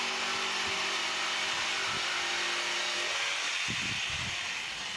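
Electric jigsaw cutting through a wooden batten, running loud and steady. About three and a half seconds in the cut ends and the sound eases off, with a few low knocks near the end.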